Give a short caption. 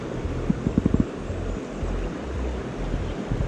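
Rushing water of a fast, high-running trout stream close to the microphone.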